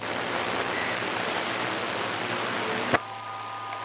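CB radio receiver on channel 28 putting out a steady hiss of static for about three seconds, cut off by a click, then a short high beep near the end, typical of a station's roger beep.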